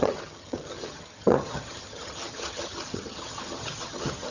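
A spoon stirring and scraping a thick starch-and-butter paste in a metal pan, with a few short knocks of the spoon against the pan, the sharpest at the start and about one and a half seconds in.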